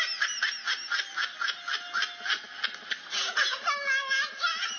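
High-pitched laughter in a fast run of short bursts, about four to five a second.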